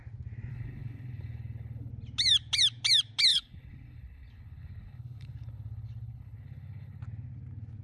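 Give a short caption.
Indian ringneck parakeets squawking.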